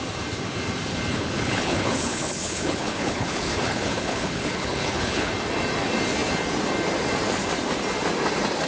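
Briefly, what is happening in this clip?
Freight cars of a passing train rolling by at close range: a steady rumble and clatter of steel wheels on the rails, with a thin, high wheel squeal running underneath.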